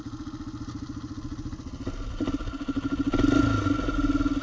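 Sport quad ATV engine running with a fast, even pulse at low speed, getting louder in steps about two and three seconds in as the throttle opens.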